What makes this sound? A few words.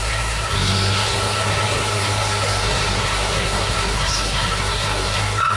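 diesel engine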